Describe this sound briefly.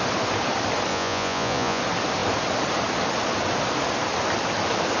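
Steady rush of a small creek waterfall, water tumbling over rocks.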